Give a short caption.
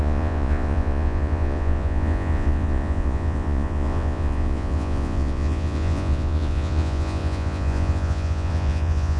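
Freight train passing close by: the CSX GE diesel locomotive's engine drone as it goes past.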